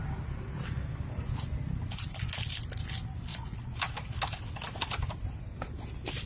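Hands scraping and flinging dry soil, dead leaves and twigs from the base of a dug-up lantana shrub: a burst of dry crackling and rustling about two seconds in, then scattered single snaps and crackles.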